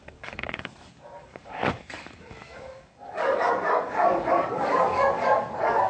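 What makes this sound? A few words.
dog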